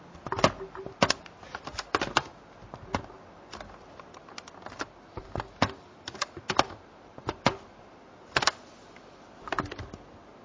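Irregular clicks and taps, one or two a second, some in quick clusters, as keys or buttons are pressed during a dropped call connection.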